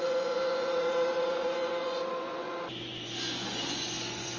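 Benchtop thickness planer running with a steady high whine as a cherry rail feeds through; about three seconds in the sound changes abruptly to a table saw running and ripping a board, a lower hum with a hissing cut.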